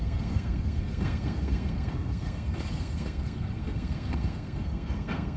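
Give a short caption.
Freight cars of a local train rolling past, wheels clattering over the rail joints in a steady heavy rumble.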